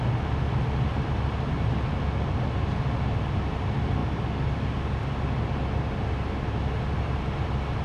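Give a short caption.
Fire engines' diesel engines idling, a steady low rumble.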